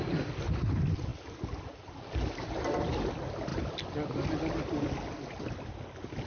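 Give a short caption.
Wind buffeting the microphone in uneven gusts, with faint voices now and then in the background.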